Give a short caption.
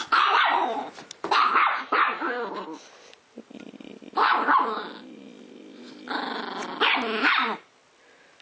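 Chihuahua play-growling and yapping in about five bouts: a low rumbling growl with sharp high barks breaking through it.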